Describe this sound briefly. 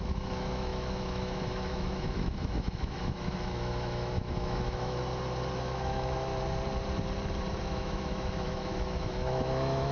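Suzuki GSX-R1000 K4 inline-four sportbike engine heard onboard at speed, with wind rush throughout.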